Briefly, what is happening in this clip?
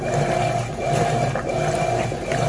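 Electrolux LT12F top-loading washing machine agitating a load of clothes: the motor and mechanical transmission drive the agitator back and forth in a steady, pulsing rhythm.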